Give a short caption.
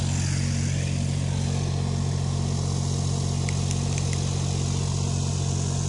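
Loud, steady low machine hum that does not change in pitch or level, like a motor or engine running at idle.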